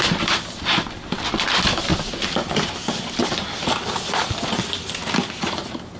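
Cardboard shoebox being handled and opened by hand: irregular taps, knocks and brief scraping rustles as the lid and sleeve are worked off.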